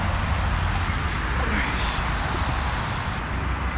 Imp. Allobroges, Cluses, France - Circulation
Ambiance de la circulation au centre de Cluses.
France métropolitaine, France, 26 August, 17:30